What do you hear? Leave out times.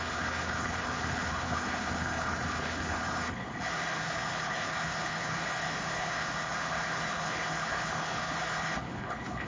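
Fuel injector test bench firing four Keihin injectors from a Honda S2000.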